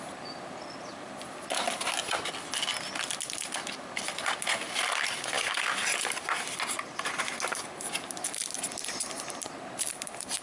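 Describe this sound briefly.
Plastic packaging and paper leaflets crinkling and rustling as they are handled, in irregular runs of crackles and small clicks.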